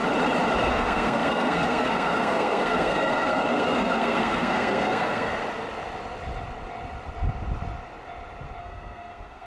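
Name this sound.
train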